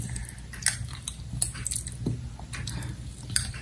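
A child eating breakfast cereal with a spoon: faint scattered clicks of the spoon against the bowl, with chewing.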